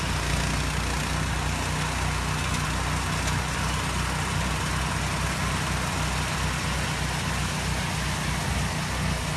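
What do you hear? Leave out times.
Small single-cylinder engine of a 4LZ-0.3 walk-behind rice harvester running steadily under load as the machine cuts standing rice.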